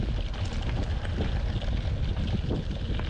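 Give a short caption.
Wind buffeting the microphone of a camera on a moving mountain bike, a loud steady rumble. Through it run many small rattles and knocks from the bike going over a rough, eroded dirt track.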